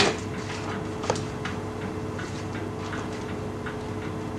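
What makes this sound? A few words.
clock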